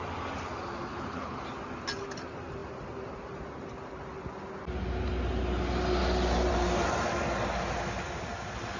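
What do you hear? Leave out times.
Road traffic passing a cyclist on a highway climb: a steady rumble of vehicles.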